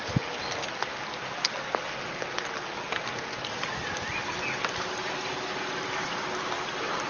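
Light rain falling steadily, with scattered sharp taps of drops.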